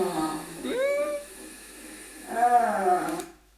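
A woman moaning through a labour contraction: three drawn-out vocal moans, the second rising in pitch and then held.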